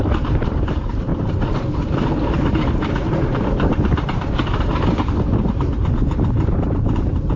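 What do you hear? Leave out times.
Alpine coaster sled rumbling and rattling along its metal rail track.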